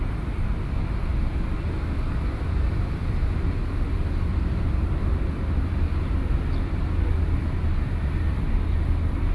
Arts Park - Taipei EXPO Park - Aircraft flying through
Aircraft flying through, Sony PCM D50 + Soundman OKM II